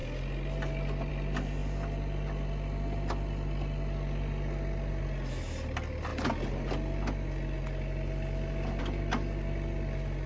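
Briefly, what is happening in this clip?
Bobcat mini excavator's diesel engine running steadily under digging load with a whine over it, its note dropping briefly a few times as the arm works. Scattered knocks and scrapes of the steel bucket against soil and roots.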